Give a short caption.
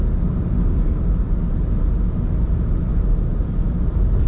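Steady low rumble of a car driving, with road and engine noise heard from inside the cabin, and a few faint clicks here and there.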